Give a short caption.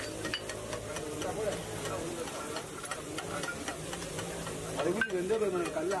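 Beaten eggs sizzling on a hot oiled flat griddle while a metal spatula scrapes and stirs them, with frequent clicks and taps of the spatula on the iron plate.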